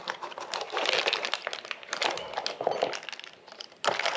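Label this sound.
plastic bag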